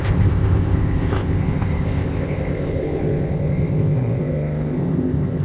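Old Land Rover Defender's V8 engine running as it crawls on a rocky trail. Its pitch rises about halfway through and falls back near the end.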